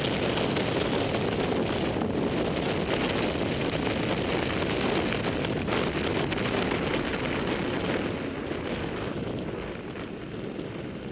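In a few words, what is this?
motorcycle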